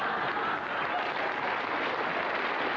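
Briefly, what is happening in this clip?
Studio audience applauding: a steady wash of clapping.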